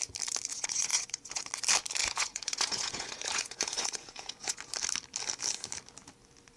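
Yu-Gi-Oh! booster pack wrapper crinkling as it is handled and the cards are pulled out: a dense, rapid crackle that stops about six seconds in.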